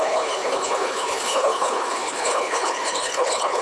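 Battery-operated G-scale toy Christmas train rolling past close by, its wheels and small motor making a steady, noisy rattle on the track.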